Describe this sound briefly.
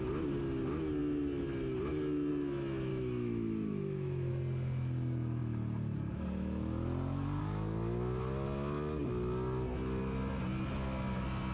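Suzuki SV650's 645 cc V-twin engine heard onboard at race pace.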